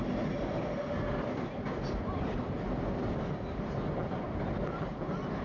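An Osaka Metro 21 series subway train running at speed, heard from inside the car: a steady rumble of wheels and running gear, a faint steady hum, and a few sharp rail-joint clicks.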